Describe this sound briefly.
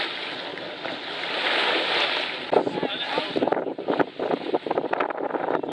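Bow wave of a boat under way, water rushing and splashing along the hull, with wind buffeting the microphone.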